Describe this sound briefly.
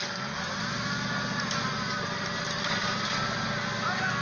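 Off-road vehicle winch pulling under load.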